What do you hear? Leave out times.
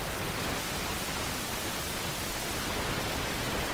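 Loud, steady wind noise rushing over a moving camera's microphone, a harsh even hiss with no distinct tones.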